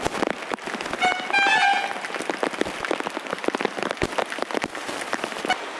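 Heavy rain falling on a flooded street, with many sharp drop hits close by. A vehicle horn sounds briefly about one and a half seconds in, the loudest sound. The hits stop near the end, leaving a steady rain hiss.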